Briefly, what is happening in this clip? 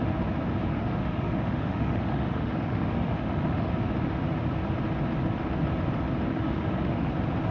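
Electric fan running steadily: a deep, even rush of air with a faint, steady motor hum at a few fixed pitches, used as brown noise for masking.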